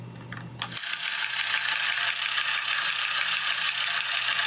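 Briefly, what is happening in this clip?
Small plastic toy-robot parts clicking and knocking as they are handled and fitted, with a faint steady hum underneath.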